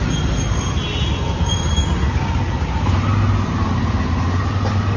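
City street traffic: motor vehicle engines running, a steady low hum that swells about three seconds in as an engine comes closer, with a few faint high squeaks in the first two seconds.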